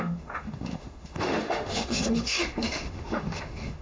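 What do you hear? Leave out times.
A metal rod clattering and scraping against bricks and the concrete floor as it pokes under a shelf, with irregular knocks and rustling as things are shifted.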